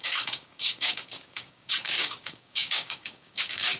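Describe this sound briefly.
Clear sticky tape crackling and rustling as short pre-cut pieces are handled and pressed around the edges of a cardboard cross, in a run of irregular short bursts.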